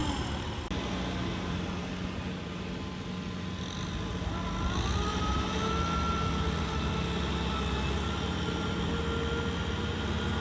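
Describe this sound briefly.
Small farm tractor's diesel engine running steadily as it works a flooded rice paddy.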